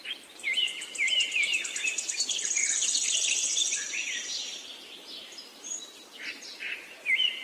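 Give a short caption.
Wild birds singing and calling, many short chirps and trills.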